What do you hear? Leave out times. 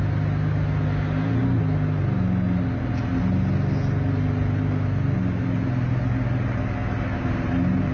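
Ferrari engine running at low revs while the car creeps forward, a steady low-pitched note that rises and falls slightly as the throttle changes.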